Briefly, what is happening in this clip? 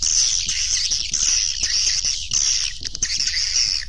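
Swiftlet caller sound: a dense, unbroken, high-pitched chatter of swiftlet chirps, played as a lure to draw swiftlets into a swiftlet house.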